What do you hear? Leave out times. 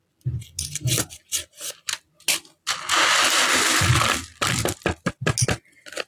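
A paper seed packet of watermelon seeds is handled and emptied onto a table. First come crinkles and light clicks.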